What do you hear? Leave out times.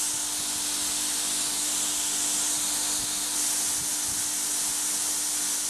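Villager VLN355 bench grinder running with a wire wheel scrubbing rust off a steel hand file: a steady motor hum under a loud, harsh hiss that swells and eases as the file is pressed and moved against the brush.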